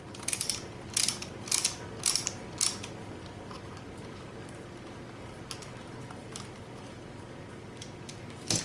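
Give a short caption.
Sharp clicks and taps of small plastic and metal parts being handled as camber links are fitted onto an RC truck's rear hub; a few single clicks.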